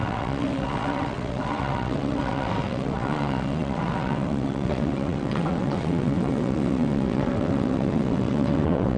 Soundscapes > Urban
Splott - Metal Clanging Distant Shouting Reversing Insects Traffic - Splott Beach Costal Path
Recorded on a Zoom H4N.
fieldrecording, splott, wales